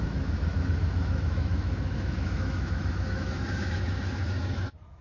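Amtrak passenger train's diesel locomotive running with a steady, heavy low rumble and rail noise; it cuts off abruptly near the end.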